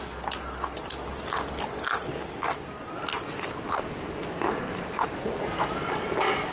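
Raw yard-long bean bitten and chewed with crisp, irregular crunches. A second raw green vegetable is bitten near the end.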